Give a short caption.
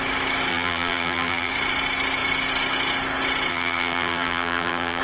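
Powermatic 3520 wood lathe running with a steady hum and a high whine while a round nose scraper cuts the foot of a spinning walnut bowl, a light scraping that comes and goes.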